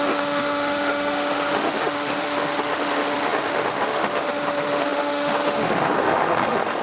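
Speedboat engine running at speed, a steady hum under rushing wind and water. The wind and spray noise grows heavier near the end and buries the engine tone.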